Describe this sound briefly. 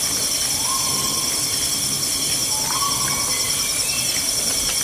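Tropical forest ambience: a steady high insect drone.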